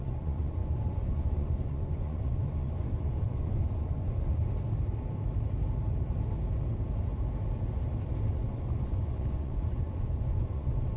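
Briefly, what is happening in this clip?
Steady low road and engine rumble of a vehicle cruising along a highway, heard from inside the cab, with a faint steady hum over it.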